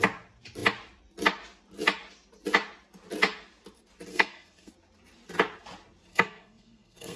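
Kitchen knife slicing onion halves on a wooden cutting board: about a dozen sharp, even chops, roughly one every two-thirds of a second, with a short pause a little past the middle.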